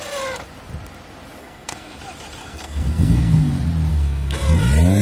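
Niva off-roader's engine revving. It is falling away at first and quieter for a couple of seconds, then from about three seconds in it is loud, with the revs surging up and down repeatedly as the car works in the bushes.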